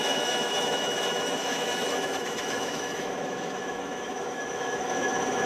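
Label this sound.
band saw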